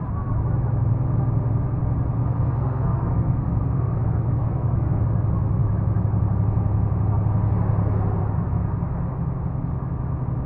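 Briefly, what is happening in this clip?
Volvo truck's diesel engine and road noise heard from inside the cab while driving on a highway: a steady low drone.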